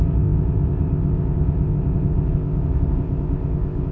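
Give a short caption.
V8 engine idling steadily with a deep, even rumble, heard from inside the car's cabin.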